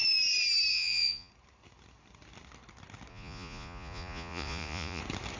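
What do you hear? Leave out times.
Ground fountain firework.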